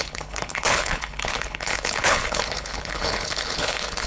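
Clear plastic wrapping crinkling and crackling as it is pulled off a comic book, with two louder crackles about a second in and a little after two seconds.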